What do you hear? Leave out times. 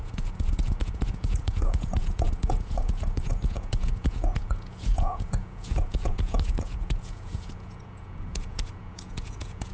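Close-miked ASMR tapping and handling sounds.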